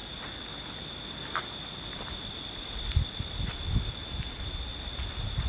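Crickets trilling steadily in a high, continuous tone, with a few low bumps and a single sharp click a little past the middle.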